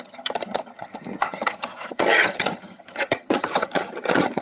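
Cardboard box and clear plastic packaging tray being handled: irregular clicks, taps and crinkles, with a louder rustling scrape a little over two seconds in.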